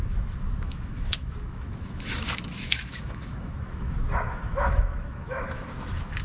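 A dog giving three short barks in quick succession about four and a half seconds in, over a steady low rumble. Before them come a few short scrapes and crackles as a plastic squeegee presses vinyl numbers onto the boat's hull.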